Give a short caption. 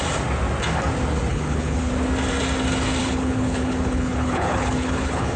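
CAT 320D hydraulic excavator's diesel engine running steadily under work.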